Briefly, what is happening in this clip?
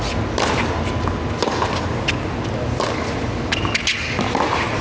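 Tennis ball struck back and forth by rackets in a baseline rally.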